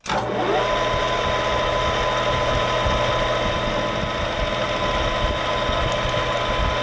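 Metal lathe running, its chuck spinning a hardened-steel Ford 8.8 differential cross pin while a flat spot is cut into it. The machine noise starts abruptly just after the start, and a steady high whine joins it about half a second in.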